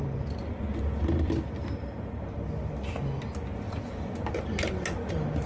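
Handling noise from a plastic clip-on electric fan and its cord: a thump about a second in, then a few sharp plastic clicks and knocks near the end, over a steady low rumble.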